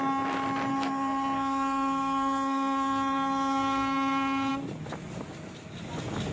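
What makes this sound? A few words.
train horn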